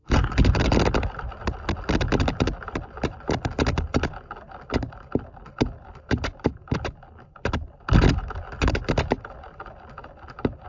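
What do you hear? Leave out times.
Rattling and scraping with many quick clicks from a cardboard phenakistoscope disc being spun and handled close to the microphone. It goes quieter.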